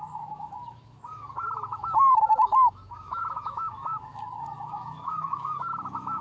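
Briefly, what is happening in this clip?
Zebra dove (perkutut) cooing: runs of rapid trilling notes.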